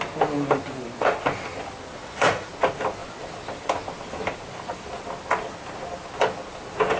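Light, irregular clicks and taps of a screwdriver prying in the gap of a Honda Click 150's plastic body panel, roughly one a second, with one sharper snap about two and a half seconds in.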